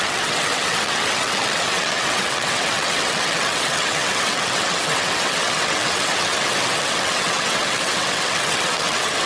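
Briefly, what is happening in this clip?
Steady rush of a waterfall and the stream running over rocks, a constant loud hiss of falling water.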